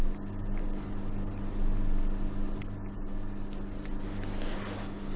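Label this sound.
hum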